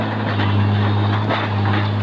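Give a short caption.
Hydraulic rock breaker on a Tata Hitachi excavator hammering rock over the steady drone of the excavator's engine.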